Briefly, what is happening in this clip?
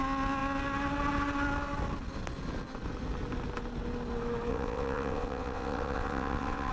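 Sport motorcycle's engine pulling through the gears at highway speed.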